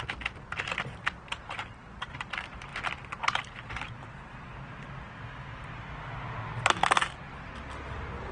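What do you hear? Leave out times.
Steel bolts and nuts clinking and rattling against each other and the plastic compartments of a parts organizer as they are sorted through by hand, in several short bouts of quick clicks.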